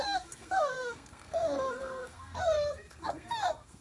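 Four-week-old wolfdog puppies whimpering and whining: a string of short, high cries, most of them falling in pitch, one after another.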